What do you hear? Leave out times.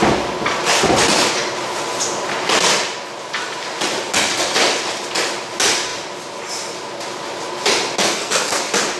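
Boxing gloves landing in irregular sharp thuds and slaps during sparring, some in quick pairs and flurries, with a few louder blows scattered through.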